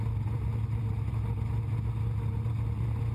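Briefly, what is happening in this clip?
Sprint car engine running steadily at racing speed, heard from a camera inside the car's cockpit, with rushing wind noise over it.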